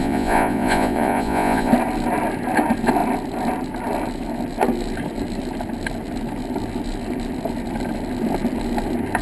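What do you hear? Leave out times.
Tyres rolling steadily along a sandy and paved path, a continuous rumble with irregular rattling clicks and knocks from the vehicle carrying the camera.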